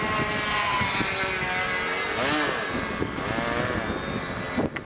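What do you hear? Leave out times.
Radio-controlled model airplanes flying, their motors and propellers buzzing with pitch that rises and falls as they turn and pass.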